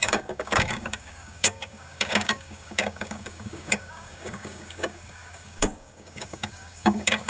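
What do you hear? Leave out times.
Open-end wrench clicking and clinking against bolt heads and the surrounding metal as the fuel pump's mounting bolts are worked loose a bit at a time.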